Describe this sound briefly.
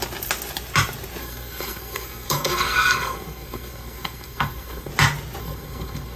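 A metal utensil clinking and tapping against a frying pan several times, with a couple of short bursts of sizzling from food frying in oil.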